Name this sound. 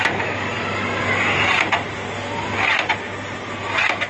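spatula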